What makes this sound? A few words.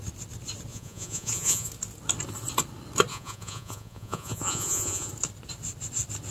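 oil pastel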